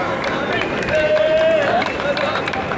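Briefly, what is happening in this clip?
Scattered voices of people calling out on an open-air football pitch, with some held shouts and many short sharp taps or clicks throughout.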